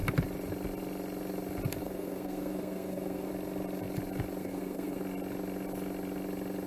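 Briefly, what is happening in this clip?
A steady low electrical hum of room tone, with a few faint clicks of a computer mouse scattered through it.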